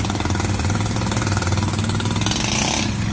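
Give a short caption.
Single-cylinder Honda ATV engine running steadily at low throttle while wading through deep water.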